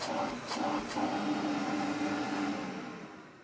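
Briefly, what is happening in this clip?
Ridgid 6.5 horsepower wet/dry shop vac switched on, drawing air through its hose.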